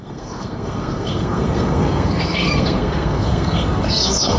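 Outdoor ambience fading in: small birds chirping over a steady low background noise, with a louder flurry of chirps about four seconds in.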